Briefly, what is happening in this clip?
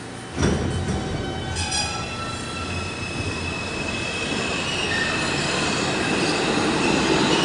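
New York City subway train passing on the far track, gaining speed. Its wheels rumble on the rails with squeals and a slowly rising high whine.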